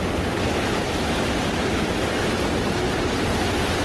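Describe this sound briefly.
Fast, swollen river rushing through rapids over boulders: a steady, even rushing of turbulent water.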